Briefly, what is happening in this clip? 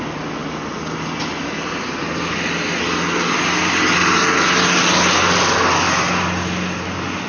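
Highway traffic passing close by: several vehicles rise and fade one after another.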